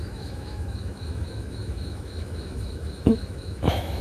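Insect chirping in an even rhythm, about four short high chirps a second. Two sharp knocks come near the end.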